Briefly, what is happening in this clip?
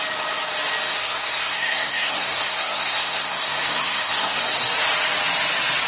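Wood being sawn.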